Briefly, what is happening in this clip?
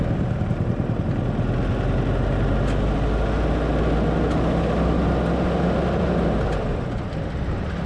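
A vehicle being driven: steady engine and road rumble, with the engine pitch rising and falling.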